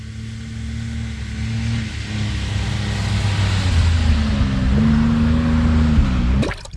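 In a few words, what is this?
water scooping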